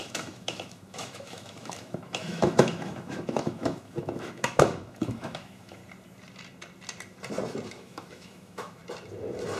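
Scattered clicks, knocks and rustles of things being handled off to the side of a workbench, with a sharp knock about four and a half seconds in.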